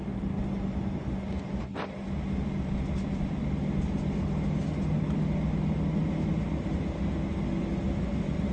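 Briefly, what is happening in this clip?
Cabin noise of a Boeing 737-800 taxiing after landing: its CFM56-7B turbofans at idle give a steady hum with a low tone.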